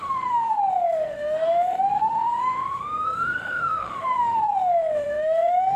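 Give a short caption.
Emergency vehicle siren wailing.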